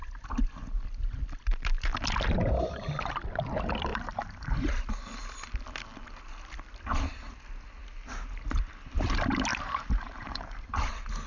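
Sea water sloshing and splashing around a half-submerged waterproof camera at the surface, coming in irregular surges with low rumbles.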